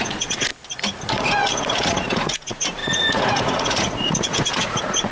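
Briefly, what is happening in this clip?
Coal forge being blown while steel heats in it: the whir and rattle of its small lever-worked blower fan, with many small metallic clinks and crackles of coal and iron throughout.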